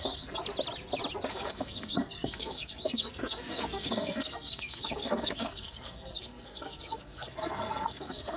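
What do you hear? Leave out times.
A brood of newly hatched chicks peeping nonstop: many rapid, overlapping high-pitched peeps.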